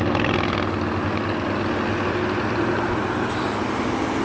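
Aircraft flying overhead: a steady engine drone with a low hum that holds at the same pitch.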